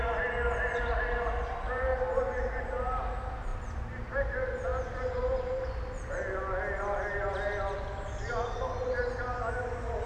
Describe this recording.
Oldenburg, Eversten Holz park, sound of starting kids marathon in the distance, (Sony PCM D50, Primo EM172)